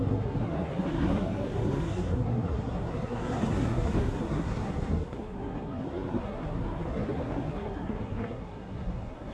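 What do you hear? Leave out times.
Sea surf washing and breaking against a rocky shoreline, with wind buffeting the microphone.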